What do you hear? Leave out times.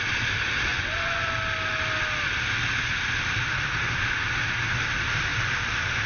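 Steady rush of wind over the camera's microphone from gliding down a long zipline at speed.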